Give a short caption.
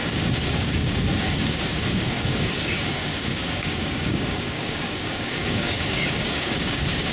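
Wind rumbling in gusts on the microphone over a steady outdoor hiss, with a few sharp pops of pitched baseballs striking glove or bat, about one per pitch.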